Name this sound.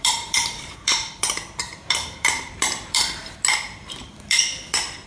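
glass bowl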